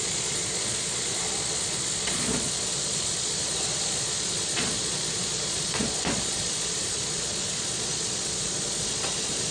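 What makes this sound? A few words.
decal backing paper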